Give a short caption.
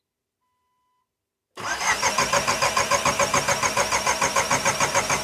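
Three faint short beeps.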